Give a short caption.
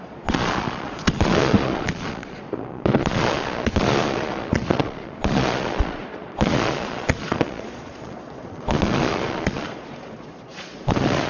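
Fireworks and firecrackers going off.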